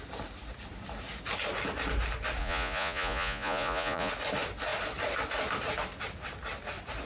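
Safety razor scraping through lathered stubble in short strokes, a faint scratchy crackle that starts about one and a half seconds in.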